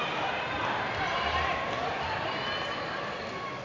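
Indistinct chatter of many voices from spectators and officials, a steady hubbub echoing in a large indoor track hall, with no single voice clear.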